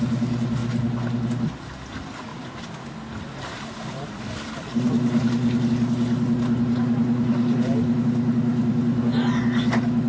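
An electric motor hums steadily, stops about 1.5 seconds in, starts again abruptly about 5 seconds in and cuts off just before the end. Underneath is the splash of water as laundry is rinsed by hand.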